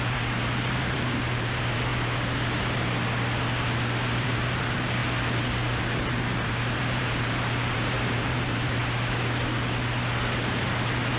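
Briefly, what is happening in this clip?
Piper Turbo Saratoga's propeller and turbocharged six-cylinder engine in steady cruise, a loud constant drone with a low hum, over a steady rush of air noise.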